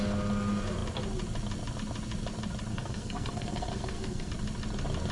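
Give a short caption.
Wilesco D21 toy live-steam stationary engine running quietly on about 28 psi of boiler pressure, with a fast, even ticking of its exhaust beats.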